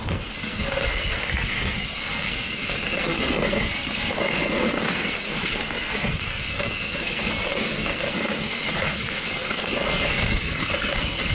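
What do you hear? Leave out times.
Mountain bike descending a dirt forest trail: tyres rolling over dirt and roots, with dense rattling and clicking from the bike over the bumps.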